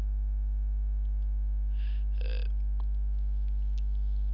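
Loud, steady electrical mains hum at about 50 Hz with overtones, picked up by the recording microphone, with a brief vocal sound from the narrator about two seconds in and a few faint clicks.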